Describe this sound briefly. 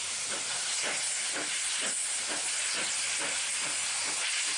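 An 1861 Robert Stephenson & Co. steam locomotive starting away, with a loud continuous hiss of steam.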